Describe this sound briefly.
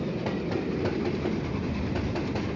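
Steam-hauled train passing close by, LNER A3 Flying Scotsman at its head. There is a hiss as the locomotive goes under.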